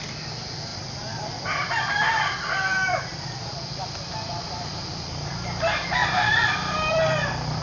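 A rooster crowing twice, each crow about one and a half seconds long and roughly four seconds apart, over a steady background hiss and hum.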